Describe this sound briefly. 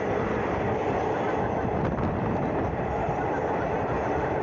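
Steady running noise and wind of a moving passenger vehicle, heard at an open barred window, even and unbroken throughout.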